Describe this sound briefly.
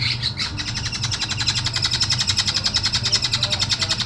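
Male cucak ijo (green leafbird) singing: bursts of sharp, quick chirps and short phrases.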